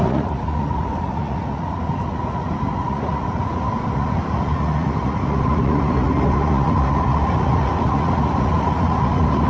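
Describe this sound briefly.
Kawasaki C151 MRT train heard from inside the car while running between stations: a steady rumble of wheels on rail with a steady whine.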